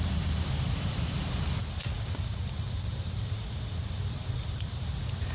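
Steady high-pitched insect drone from the surrounding woods, with one sharp click about two seconds in.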